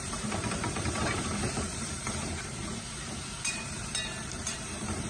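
Crushed smoked herring sizzling steadily in hot oil in a metal pot as a metal spoon stirs it, with three sharp clinks of the spoon against the pot a little after halfway.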